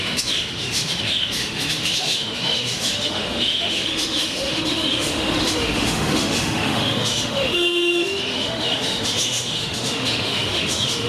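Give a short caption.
A flock of budgerigars chattering and chirping continuously.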